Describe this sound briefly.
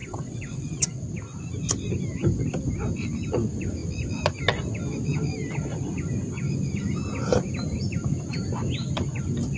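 Many birds chirping over a steady high insect drone and a low, even background noise. A few sharp clicks stand out.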